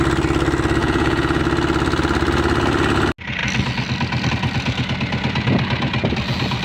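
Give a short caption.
Fishing boat's engine running steadily while the boat trolls, with wind and water noise.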